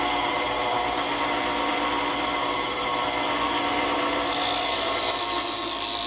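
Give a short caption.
Wood-turning lathe running while a hand-held turning tool cuts a spinning wooden bobbin: a steady scraping, rasping hiss over the motor's hum.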